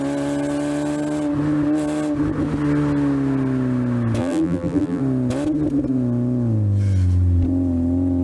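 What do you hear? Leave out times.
Alfa Romeo GTV engine heard from inside the cabin while driving, its note climbing and falling back again and again with throttle and gear changes.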